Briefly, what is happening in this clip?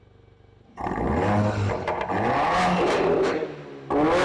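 Mercedes-Benz CLA45 AMG turbocharged 2.0-litre four-cylinder with an Armytrix variable exhaust, revved while standing.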